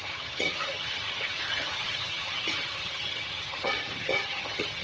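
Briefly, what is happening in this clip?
Okra, potatoes and tomatoes sizzling in oil in a metal kadai, stirred with a metal spatula.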